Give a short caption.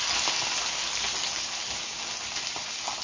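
Broccoli florets frying in rendered bacon fat in a pan.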